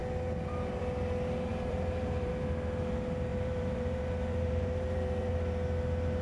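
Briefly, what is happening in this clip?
Caterpillar 272D2 skid steer's diesel engine running steadily under load, with a held hydraulic whine, while it drives and works its bucket.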